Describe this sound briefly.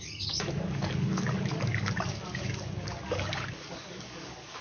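Canaries chirping in short, quick gliding calls.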